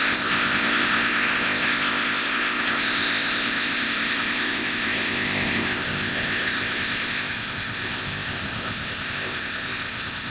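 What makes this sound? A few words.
drone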